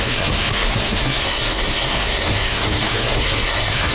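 Steady hiss of the recording's microphone background noise, with a few faint short clicks scattered through it.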